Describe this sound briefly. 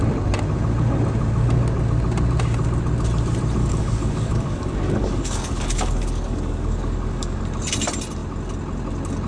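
A vehicle driving slowly through snow, heard from on board.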